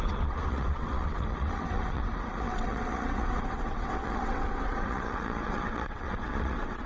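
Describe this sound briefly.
Go-kart engine heard from onboard at race pace, its pitch repeatedly rising and falling as it accelerates and lifts through the corners, with the engines of the karts just ahead mixed in and wind rush on the microphone.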